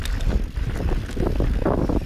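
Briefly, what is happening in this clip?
Mountain bike riding over a rough dirt and rock trail: tyres and bike clattering over bumps, with heavy wind noise buffeting the microphone.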